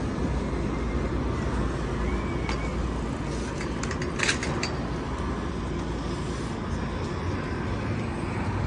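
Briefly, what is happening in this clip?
Steady Manhattan street traffic: a low rumble of passing cars.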